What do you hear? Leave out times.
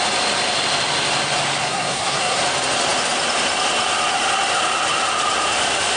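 Cessna light aircraft's engine and propeller heard inside the cabin: a steady, loud drone with the rush of air over the airframe mixed in.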